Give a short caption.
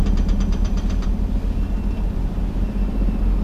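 Car engine and road noise heard from inside the cabin, a steady low rumble.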